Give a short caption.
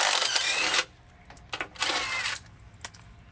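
DeWalt cordless impact wrench run in several short bursts.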